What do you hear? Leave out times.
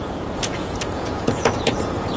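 Downy woodpecker pecking at seed on a wooden platform feeder.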